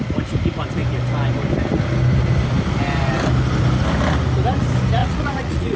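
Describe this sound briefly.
A motor vehicle passing on the street.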